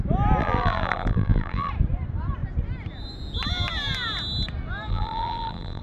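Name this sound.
whistle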